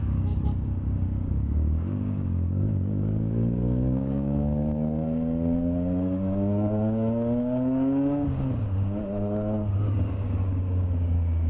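Triumph Trident 660's three-cylinder engine, recorded on board while riding: a low steady note, then revs climbing steadily for about six seconds, dropping sharply, rising briefly again and settling to steady cruising.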